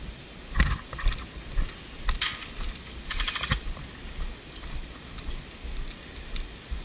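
Footsteps on grass about twice a second, with light clicking and rattling from carried gear; a quick run of rapid clicks comes a little before halfway.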